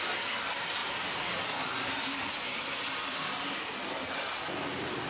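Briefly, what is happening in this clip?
Model trains running on an H0 layout.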